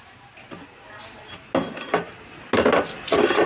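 Hammer knocking on an old metal frying pan against a wooden workbench: two sharp knocks about one and a half seconds in, then a quick flurry of knocks and rattles near the end.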